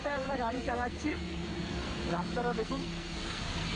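A man's voice talking over a steady engine hum and the hiss of heavy rain. The hum comes through most plainly in the second half.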